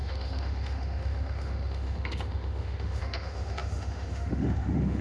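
Rotary snow-blower truck's engine running with a steady low drone as it cuts through deep snow. A few sharp clicks come in the middle, and the rumble swells louder near the end.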